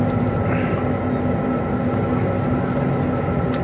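Steady hum of a vehicle's engine and cabin, heard from inside while it moves, with a constant low drone and a few steady higher tones.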